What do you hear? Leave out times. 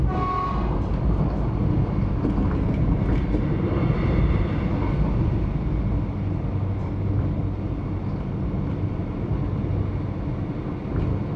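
Inside the front carriage of an X'Trapolis electric train running along the line: a steady rumble of wheels on track.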